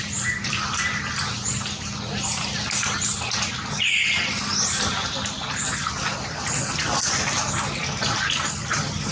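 Short high-pitched animal chirps and squeaks with scattered sharp clicks, over a faint steady low hum. The loudest chirp comes about four seconds in.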